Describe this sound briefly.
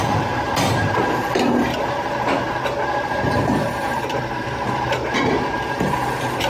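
Workshop machinery running with a steady hum.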